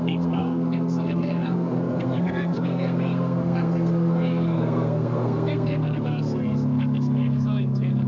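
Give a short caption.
Lamborghini Aventador LP720-4 50th Anniversary's V12 starting up: the revs flare as it fires.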